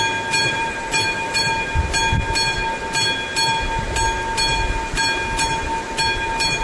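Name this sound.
crossing bell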